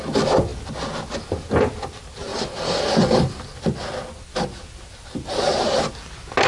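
Cloth headliner being pulled taut and rubbed down by hand against the car's body, in a string of rustles and soft knocks, with one louder sudden knock a little after six seconds in.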